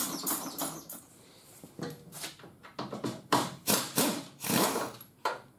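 A ratchet clicking in quick, even strokes while loosening a door-handle bolt. After a short pause, a handheld pneumatic tool runs in repeated short trigger bursts of buzzing and air hiss as the bolt is spun out.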